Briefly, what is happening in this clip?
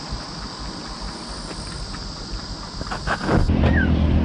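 Insects shrilling steadily in a high even buzz.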